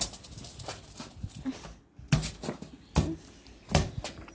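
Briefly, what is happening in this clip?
Football being kicked and juggled by foot on a stone patio.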